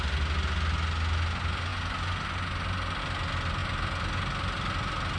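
Heavy diesel engines running, from a crawler excavator and a small truck climbing the hill, with a low, even throb that turns rougher about one and a half seconds in.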